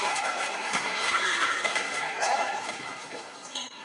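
Basketball game in a gymnasium: the ball bouncing on the hardwood court amid spectators' voices, growing quieter toward the end.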